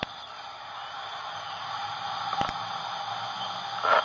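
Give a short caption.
Wind noise on an action camera held out in flight under a paraglider, muffled by the camera's housing, with a few sharp clicks.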